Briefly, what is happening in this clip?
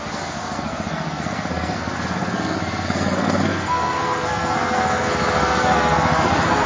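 Road traffic: cars driving along a street, growing louder as they approach and pass.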